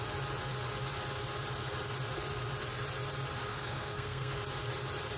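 Sliced chicken breast and onions frying in a pan with a steady hiss, over the steady hum of a fan.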